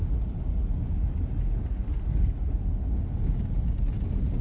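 Car driving, heard from inside: a steady low rumble of road and engine noise.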